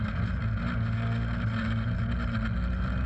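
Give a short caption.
Race car engine heard from inside the stripped cabin, revving up and down as the car is driven hard.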